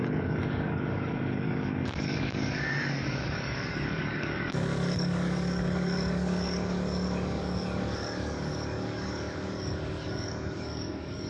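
Roadside ambience with the low hum of distant traffic. From about four and a half seconds in, an insect chirps in a steady high pulse about twice a second. A few sharp clicks stand out early on.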